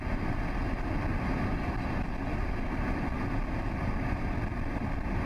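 Debris-laden flash-flood water from a glacier outburst rushing down a river valley, a steady deep rumble with no break.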